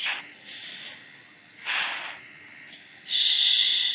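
A woman's voice making a long hissed 'shh', the /sh/ phonics sound, about three seconds in. Shorter breathy hisses come at the start and about two seconds in.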